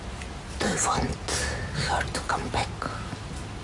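A woman whispering softly, broken by a few short clicks.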